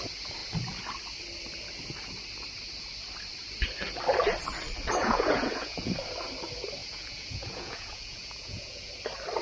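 Footsteps crunching along a dry dirt path and brushing through dry scrub and palm fronds, loudest from about three and a half to six seconds in. A steady high chirring of insects runs behind them.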